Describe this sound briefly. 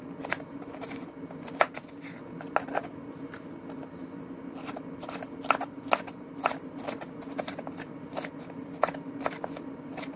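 Kitchen knife chopping vegetables on a cutting board: irregular runs of quick, sharp chops.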